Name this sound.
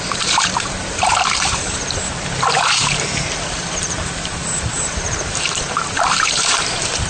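water splashing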